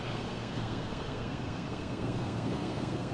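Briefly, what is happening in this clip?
Steady ocean surf washing on the shore, with seagulls calling a few times over it.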